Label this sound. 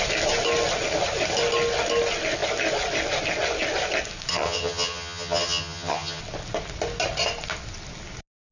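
frying onions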